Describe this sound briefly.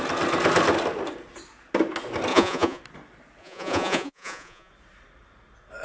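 Electric household sewing machine stitching a seam through fabric.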